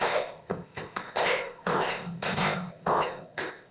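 A metal spoon scraping and clattering against a metal kadai while stirring chopped vegetables, in repeated strokes about two or three a second, each starting sharply and fading quickly. This is the vegetables being mixed after rock salt is added.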